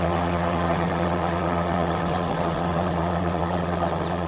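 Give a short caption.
Kubota L4508 tractor's four-cylinder diesel engine running steadily under load as it tills a flooded rice paddy, its steel cage wheels churning through the mud. The engine gets slowly quieter over the stretch.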